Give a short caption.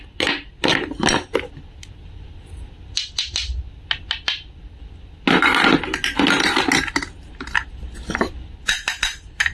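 Toy cutting food being handled: hard plastic pieces clicking and knocking, and a wooden toy knife tapping and scraping on a wooden cutting board as the halves are cut and pulled apart. Many short sharp clicks.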